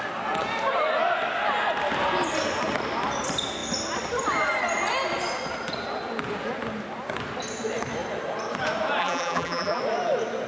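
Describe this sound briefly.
Basketball game on a hardwood gym court: the ball bouncing, sneakers squeaking, and players and spectators calling out and chattering, all echoing in the hall.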